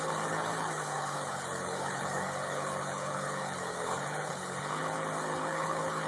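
2012 Kawasaki 750 ATV's V-twin engine held at high revs as its wheels spin in deep mud, the pitch dipping briefly about four seconds in, then climbing back. The quad is stuck and not moving forward.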